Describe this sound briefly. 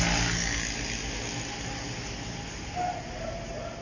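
A motor vehicle going by.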